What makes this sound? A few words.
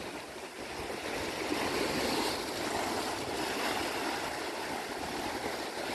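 ocean waves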